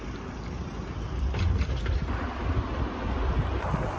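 Wind buffeting the microphone of a camera carried on a moving bicycle, a steady low rumble.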